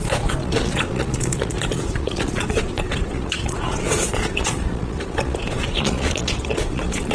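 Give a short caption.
Close-miked eating sounds: a person biting and chewing food, with frequent irregular crisp crunches.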